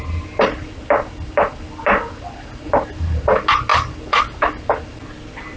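Wooden spatula knocking and scraping against a stainless steel skillet while stirring melted sugar, a sharp tap about every half second, coming faster and closer together a little past halfway.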